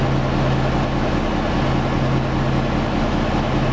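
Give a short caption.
Large 608 kVA diesel generator engine running steadily.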